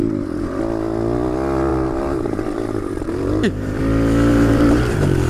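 Single-cylinder dirt bike engine running under throttle, its revs rising, holding and falling, with a sudden dip and pick-up about three and a half seconds in.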